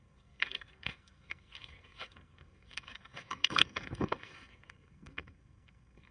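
Scattered clicks, rustles and scrapes, thickest about three and a half seconds in, then dying away.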